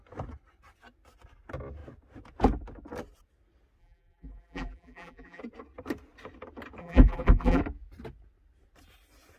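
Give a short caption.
Plastic centre-console trim and storage-tray insert being handled and fitted by hand: irregular clicks, knocks and rubbing of plastic parts.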